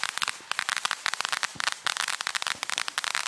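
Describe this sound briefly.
Ground fountain firework spraying sparks, with a dense, continuous crackle of many small rapid pops.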